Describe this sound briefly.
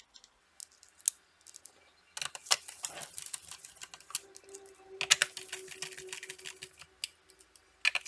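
Hands fitting an Acer Nitro 5 laptop's plastic back cover: scattered sharp clicks and snaps of plastic, with stretches of scraping and rattling handling between them.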